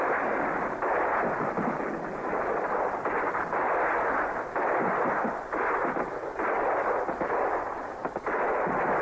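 Battle soundtrack of heavy, continuous gunfire: a dense din of rifle shots and blasts with brief lulls, dull and muffled as on an old film's sound track.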